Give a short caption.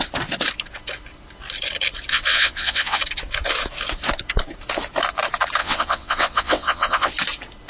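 A sheet of paper being folded in half by hand.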